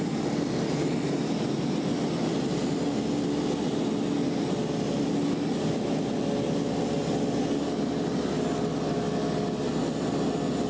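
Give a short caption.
Tecnam P92 ultralight's piston engine and propeller droning steadily in flight, heard on board the aircraft, with no change in pitch or power.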